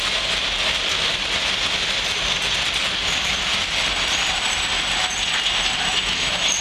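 Open-top freight wagons of a goods train rolling past close by: a loud, steady rolling noise of steel wheels on the rails.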